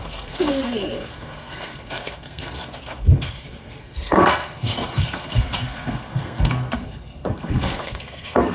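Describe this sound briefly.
Kitchen handling sounds: dishes and a glass dish knocking and clattering on the counter, and a plastic bag of frozen peas being handled and opened.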